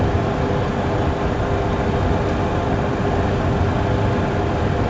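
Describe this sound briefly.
Boeing 737 Classic flight simulator's engine and airflow sound: a steady jet rumble with a constant hum, from the one engine still running with its thrust stuck high after a simulated governor failure.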